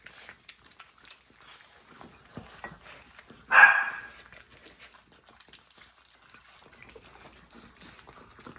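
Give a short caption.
Small dog barking four short times.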